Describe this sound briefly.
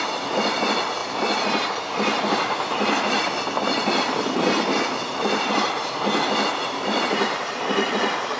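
Freight train of container wagons behind an EF210 electric locomotive passing over a level crossing, the wheels clattering rhythmically over the rail joints, with the crossing's warning bell ringing steadily.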